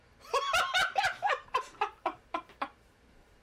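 A man laughing: a quick run of about a dozen short laugh pulses, starting just under half a second in and dying away about two and a half seconds in.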